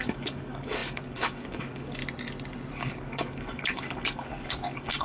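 Close-miked chewing and biting of spicy chicken feet: a quiet, irregular scatter of small clicks and crunches.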